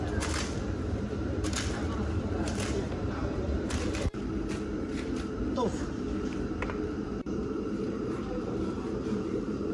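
Large-batch stew cooking in a giant wok: a steady low rumble, with repeated scrapes and clatters as a long metal shovel turns cabbage and glass-noodle sheets. Around six seconds in, a basket of tofu cubes is tipped into the pot.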